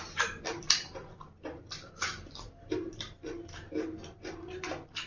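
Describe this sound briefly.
Mouth sounds of a person eating curry and rice by hand: wet chewing and lip smacks in an irregular run of short clicks.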